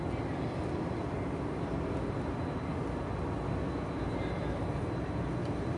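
Steady low rumble of background noise in a large hall, even throughout with no distinct events.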